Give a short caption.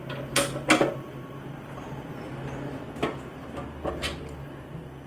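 Clicks and knocks of a welding cable's plug being pushed and twisted into the front output socket of a RYU inverter welder, with the case handled against the floor: about six sharp clicks spread out.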